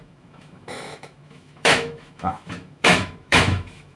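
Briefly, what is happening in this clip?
A PC case's side panel knocking and rattling against the case frame as it is worked loose.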